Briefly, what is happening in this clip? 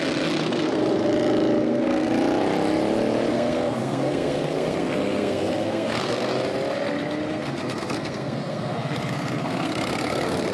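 A procession of motorcycles riding past one after another, their engines rising and falling in pitch as each goes by and revs away.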